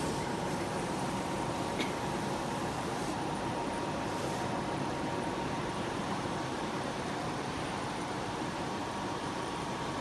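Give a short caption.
Auto-feed flatbed laser cutting machine running while it cuts car-mat material: a steady mechanical hum and rush with a faint thin whine.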